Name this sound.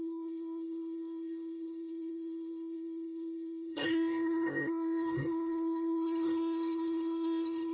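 meditation bell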